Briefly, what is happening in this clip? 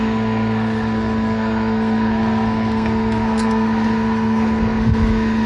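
A steady mechanical hum from a running motor or engine, with a few scattered clicks and knocks.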